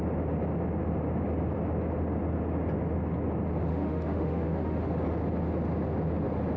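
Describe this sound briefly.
Steady in-flight cabin noise of an Airbus A320, heard from a window seat beside the wing: an even rush of jet engine and airflow noise, strongest in the low range, with a steady low hum and no change in pitch or level.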